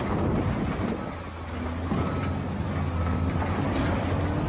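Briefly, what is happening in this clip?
Large excavator digging: its diesel engine runs with a steady low drone under load.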